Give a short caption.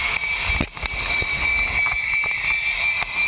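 Zipline trolley pulley running along the steel cable, a steady high whine over the rush of wind on the microphone.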